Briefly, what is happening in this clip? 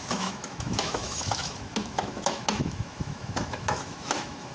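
Irregular plastic clicks, knocks and rattles as an Epson L565 printer's casing is pried and opened and its top unit handled.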